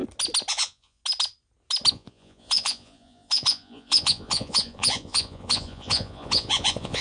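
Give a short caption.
Green-cheeked conure chicks giving short, high-pitched begging squeaks over and over as the adult feeds them.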